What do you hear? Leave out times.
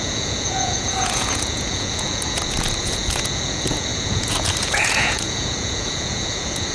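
Night ambience of crickets trilling steadily, a continuous high-pitched chirr, with a few faint scattered clicks and small handling sounds over it.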